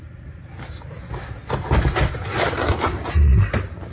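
Close rustling and soft knocks from a phone being shifted against the window, ending in a dull thump about three and a half seconds in.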